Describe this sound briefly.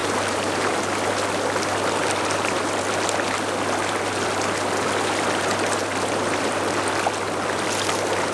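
Rushing water, a steady loud wash of noise.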